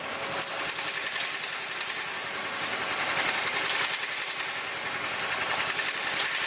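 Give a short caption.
Vial powder filling and stoppering machine running: a continuous mechanical clatter full of fine clicks, with glass vials clinking against each other as they are carried through the star wheels and filling station.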